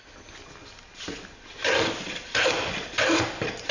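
Hand plane shaving the edge of a reclaimed-timber board held in a vise. After a quieter first half, four short scraping strokes follow in quick succession, each taking off a thin shaving.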